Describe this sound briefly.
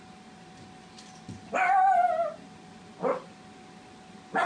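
Small dog barking in play with a cat.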